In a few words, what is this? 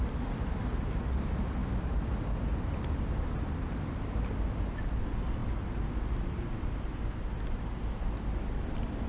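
traffic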